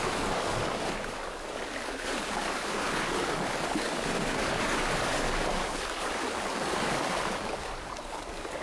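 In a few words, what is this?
sea waves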